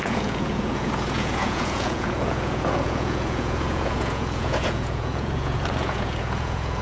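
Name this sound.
SUV engine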